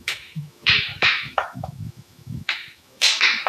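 Silicone bubbles of a pop-it fidget spinner pressed in by the fingers, giving a string of short pops, about eight in all, often two in quick succession.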